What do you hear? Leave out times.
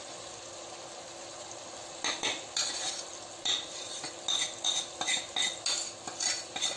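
Fat gently sizzling in a steel pot as flour is added over diced ham and spring onion, with a few scattered taps.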